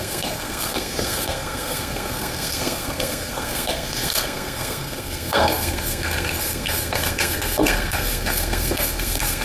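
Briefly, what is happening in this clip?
A 1/8-inch NPT pipe tap turned by hand in a T-handle tap wrench, cutting threads into a wooden handle: irregular small clicks and creaks as the wrench works back and forth.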